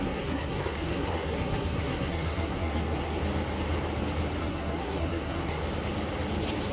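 Steady low hum with an even rushing noise, unchanging throughout, like a machine running in the room.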